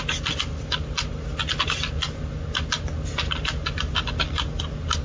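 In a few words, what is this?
calculator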